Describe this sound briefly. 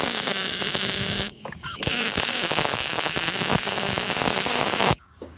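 Miller 252 MIG welder arc on a steel truck frame rail, running .030 wire with 75/25 shielding gas and welding vertical-up with the wire speed turned down: a steady loud crackling hiss in four runs.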